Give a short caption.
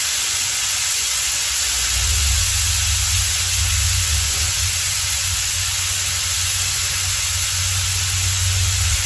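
Meat frying on an electric griddle, a steady sizzling hiss.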